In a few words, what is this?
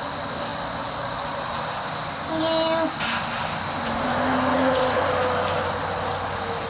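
insect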